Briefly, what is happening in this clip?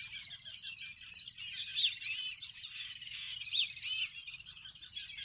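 Many small birds chirping and twittering at once in a dense, continuous chorus.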